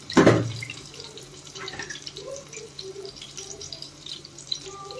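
Chicken chapli kababs shallow-frying in oil, a steady crackling sizzle. A single loud thump comes about half a second in.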